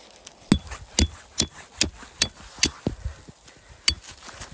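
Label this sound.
hammer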